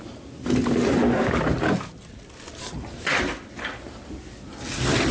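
Mesh bags of split firewood being dragged and handled on a truck's wooden bed, scraping and knocking. It comes in two bouts, about half a second in and again near the end, with a sharp knock in between.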